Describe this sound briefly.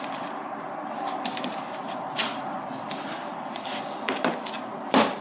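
Hands mixing and kneading sticky wholemeal dough in a silicone bowl: soft, faint handling sounds over a steady background hiss. A few short clicks break in.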